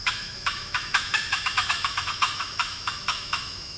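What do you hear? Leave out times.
Walnut-over-chestnut wooden box call, worked from about 50 yards off, imitating a hen turkey: a steady series of yelps, a pause.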